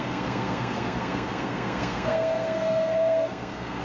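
A vintage wooden BMT BU gate car rolls along the track with a steady rumble. About two seconds in, a train horn sounds one long steady note.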